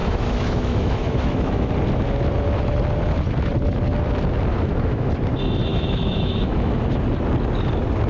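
Wind rushing hard over an action camera's microphone on a motorcycle at highway speed, with the bike's engine faintly underneath, its pitch rising slowly. A brief high tone sounds for about a second, about five and a half seconds in.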